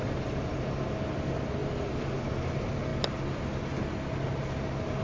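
Coach bus cabin on the move: a steady low drone of engine and road noise, with one sharp click about three seconds in.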